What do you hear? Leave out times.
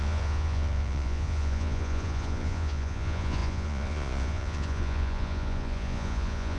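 SsangYong Actyon Sports 4x4 ute driving over loose river gravel, its engine and rolling noise running steadily.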